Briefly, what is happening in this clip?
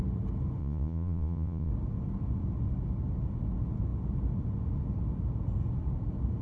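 Boeing 737-900 cabin noise on descent: its CFM56 turbofan engines and the airflow make a steady roar.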